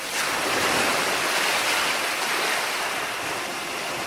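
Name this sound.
ocean waves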